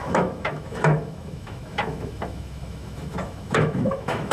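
A few sharp metal clinks and knocks as a riding mower's steering shaft and its gear are pushed and worked by hand, with a cluster of them near the end.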